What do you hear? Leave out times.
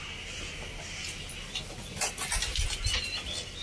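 A crow cawing four harsh times in quick succession, with small birds chirping faintly.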